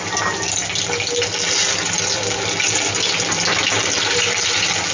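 Sabudana pakoras deep-frying in hot oil in a kadai: a faint, steady sizzle with fine crackling.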